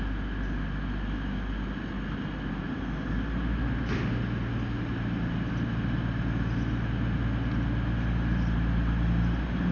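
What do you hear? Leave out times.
Diesel train running.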